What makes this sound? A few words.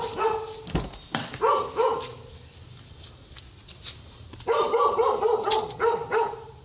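dog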